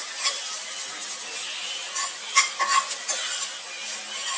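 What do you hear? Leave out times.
Steel spoon stirring and scraping sliced onions around a non-stick kadai, with a light sizzle of frying underneath and a few sharper scrapes and clinks of the spoon against the pan.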